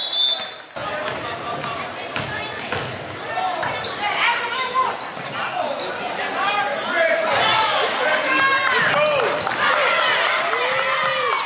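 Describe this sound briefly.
Basketball game in a gym: a ball bouncing on the hardwood court amid many overlapping shouts and calls from players and spectators, echoing in the large hall.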